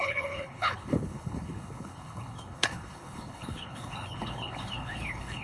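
A single sharp crack about two and a half seconds in: a plastic wiffle ball bat hitting the ball. Birds chirp in the background, with a short held high call near the start.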